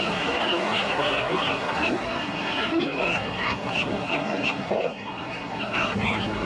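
A dense chorus of short, arched honking calls from many birds, several a second, over a steady wash of surf.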